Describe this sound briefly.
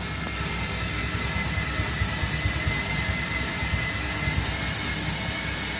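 Hotpoint Smart Tech washing machine ramping up into its final spin on Eco Cottons.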